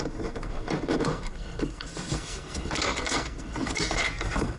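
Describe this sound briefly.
Hand-tool and fastener clicks and knocks as bolts are undone and lifted out of a jet ski's plastic body panels.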